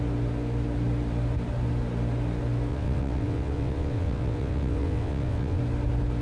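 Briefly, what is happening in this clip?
A steady machine hum with an even hiss, like a fan or air-conditioning unit running, unbroken throughout.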